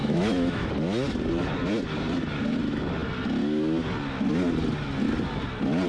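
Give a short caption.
Enduro dirt bike engine ridden hard, its pitch rising and falling again and again as the throttle is opened and shut, with short knocks and rattles from the rough ground.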